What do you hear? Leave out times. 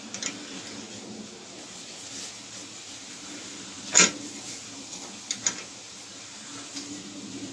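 A thread tap being turned with a ring spanner through the paint-clogged derailleur hanger thread of a freshly painted steel bike frame, cleaning the paint out: scattered sharp metallic clicks of the spanner and tap.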